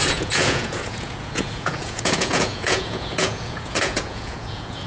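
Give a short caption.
DeWalt 20V cordless drill driving screws into a gas grill's base in a dozen or so short bursts, each a brief motor whine.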